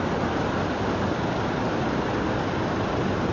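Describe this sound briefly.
Airliner jet engines running at taxi power, a steady even rumble.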